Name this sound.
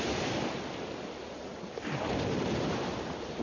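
wind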